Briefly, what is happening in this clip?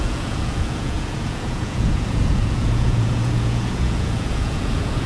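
Cabin noise of a passenger van on the move, heard from inside: a steady low engine and road rumble.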